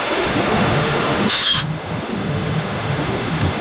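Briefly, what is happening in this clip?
Shallow, rocky stream rushing over stones in a steady watery rush.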